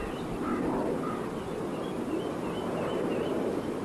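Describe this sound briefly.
Distant wind turbines making a steady whooshing noise that swells and fades gently.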